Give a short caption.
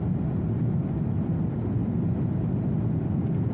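Steady cabin noise of an airliner on final approach, heard from inside: engines and rushing air as a deep, even rumble with no break.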